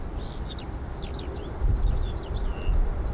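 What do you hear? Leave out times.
Gusty wind buffeting the microphone in low rumbling bursts, with small birds chirping and singing continuously.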